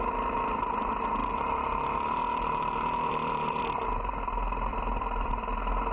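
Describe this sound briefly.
Dirt bike engine idling steadily, heard close up.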